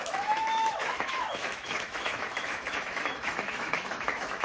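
Audience applauding with dense, steady clapping, and a few voices whooping and cheering over it in the first second or so.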